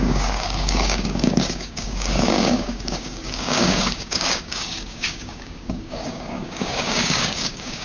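Crumpled packing paper crinkling and rustling as it is pulled out of the toes of new sneakers, in several short bursts with brief pauses between them.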